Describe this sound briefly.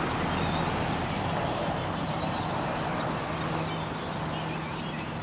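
Outdoor background noise: a steady low hum with birds chirping now and then.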